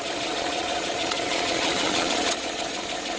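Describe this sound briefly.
GM 6.2-litre V8 idling at operating temperature, with a few sharp, irregularly spaced pops that seem to come from the water pump. The cause was traced to a head gasket installed backwards, which blocks coolant flow and creates hot pockets in the engine.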